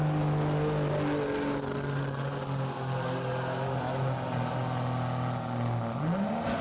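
Pulling truck's engine running hard under load during a pull. Its pitch drops a step about one and a half seconds in and rises sharply near the end, with a steady high whine over it.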